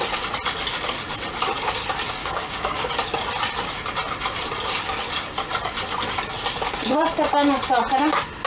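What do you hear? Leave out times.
Ingredients being stirred by hand in a plastic mixing bowl: steady scraping with irregular clicks and knocks of the utensil against the bowl.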